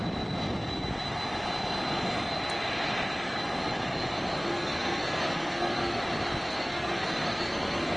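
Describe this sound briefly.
Jet airliner's turbofan engines running steadily: a loud, even roar with a thin high whine.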